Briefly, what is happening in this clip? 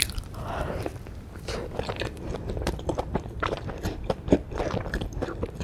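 Close-miked chewing of soboro bread, streusel-topped sweet bread, made up of many small crunches and clicks from the crumbly crust.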